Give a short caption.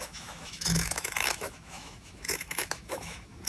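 Metal scissors cutting light blue fabric around a marked circle: quiet crisp snips in short runs, with brief pauses between them as the cloth is turned.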